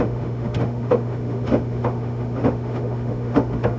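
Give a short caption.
Electrolux EFLS527UIW front-load washer running a wash with a steady low motor hum.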